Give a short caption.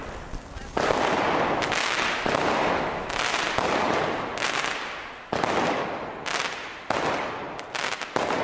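Weco Sky Artist 19-shot firework battery firing.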